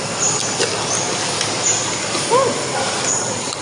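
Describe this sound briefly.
Outdoor forest ambience with a steady insect hiss and short high chirps.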